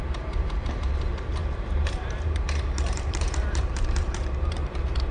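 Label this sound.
airsoft gun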